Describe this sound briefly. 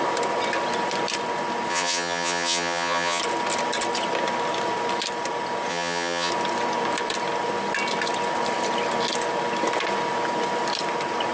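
Many quick, scattered clicks and taps of paper letters and cutouts being handled and pressed onto a bulletin board, over a steady faint tone.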